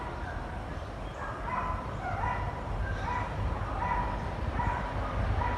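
A dog yipping over and over, short high barks about one every second, over a low rumble that grows near the end.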